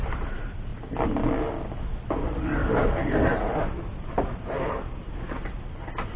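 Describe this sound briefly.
Zipper of a black fabric drone carrying bag being pulled open in a few strokes, with rustling and small knocks as the bag is handled.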